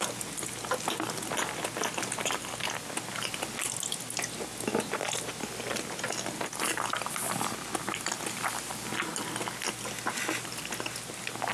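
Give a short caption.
Close-miked eating of curry and rice: chewing and wet mouth sounds, with a wooden spoon scooping and scraping in the bowl.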